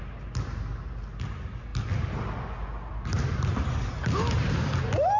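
Basketball dribbled and bouncing on the court floor, a series of sharp bounces. Near the end comes a loud, high-pitched squeak that rises and then holds.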